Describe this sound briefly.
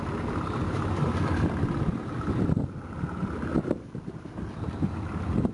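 Wind buffeting the microphone aboard a small open fishing boat at sea: a loud, steady low rumble that surges and dips with the gusts.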